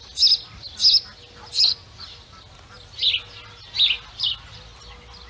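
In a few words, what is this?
birds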